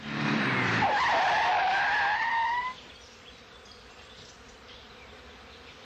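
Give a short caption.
Two cars passing on a road.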